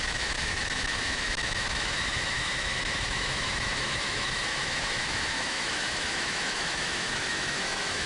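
Big-block Chevrolet V8 of a dirt modified race car running hard at racing speed, heard on board the car: a loud, steady engine noise with no let-up.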